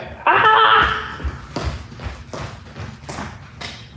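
A woman's short exclamation, then footsteps walking away: about six steps, roughly two or three a second, growing fainter.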